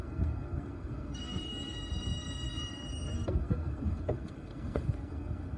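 Steady low rumble of a Mercedes-Benz GLE 250 SUV rolling slowly down a dirt slope, heard from inside the cabin, with a few light knocks from the rough ground. About a second in, a steady high-pitched tone sounds for about two seconds and cuts off.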